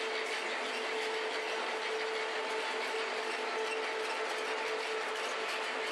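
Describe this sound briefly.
Several machines of a processing line running together, including electric motors, gear drives and a bucket elevator. They make a loud, steady mechanical din with a constant hum and a dense rattling clatter.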